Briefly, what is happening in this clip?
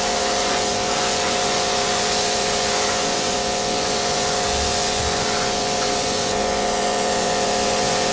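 Electric detailing machine running steadily, a motor hum with a hiss that swells and fades.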